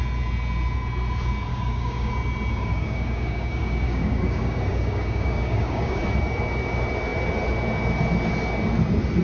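MARTA rapid-transit railcar heard from inside while the train runs along the track: a steady low rumble with wheel-on-rail noise and a thin, steady high whine that fades out about three quarters of the way through.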